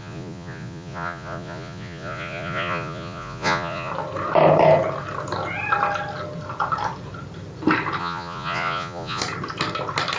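Blended watermelon pulp pouring and dripping through a stainless steel mesh strainer into a steel bowl, with a few sharp metal knocks, the loudest about halfway through.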